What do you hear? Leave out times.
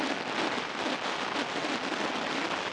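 Steady rushing wind noise on the microphone of a motorcycle-mounted camera while riding at road speed, mixed with road and engine noise.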